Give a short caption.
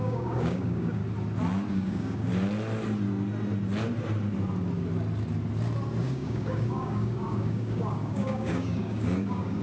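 Several banger-racing cars' engines running and revving, the pitch rising and falling as drivers blip the throttle.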